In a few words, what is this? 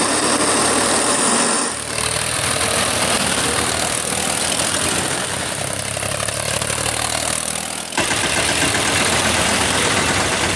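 engine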